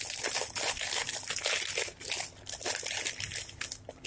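Plastic wrapper of an instant-noodle packet crinkling in irregular crackles as it is handled and opened and the dry noodle block is pulled out.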